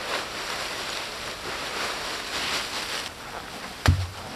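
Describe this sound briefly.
Dry fallen leaves rustling and crackling as a sack of them is tipped out and shaken onto a leaf heap.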